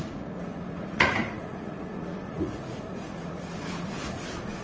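Cloth wiping a wooden cabinet door and its wooden knob, with one sharp knock against the wood about a second in and a fainter one a little later. A steady low hum runs underneath.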